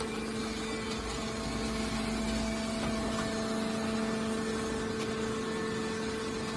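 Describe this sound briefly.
Scrap metal baler's hydraulic power unit running steadily with a constant mechanical hum.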